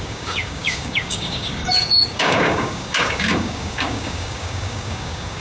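A wrought-iron gate banging shut with a metallic clang about two seconds in, followed by a sharp click of its latch. Birds chirp faintly before it.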